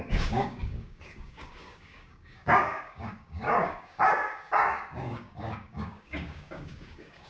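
Large dog barking in play while wrestling: a couple of barks right at the start, then a run of barks from about two and a half seconds in.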